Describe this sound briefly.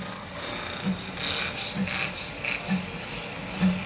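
Metal-spinning lathe running, with a steel forming tool pressed against the spinning sheet-iron kettle body, scraping and rubbing on the metal in uneven bursts. A regular low beat from the machine runs underneath.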